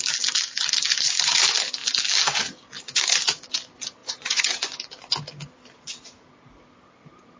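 Foil wrapper of a 2022 Bowman baseball card pack being torn open and crinkled by hand. There is dense crackling for about the first three seconds, then scattered crinkles that stop about six and a half seconds in.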